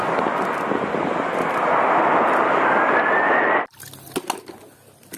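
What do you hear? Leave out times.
Jet engines of a Boeing 747 on the runway: a steady roar.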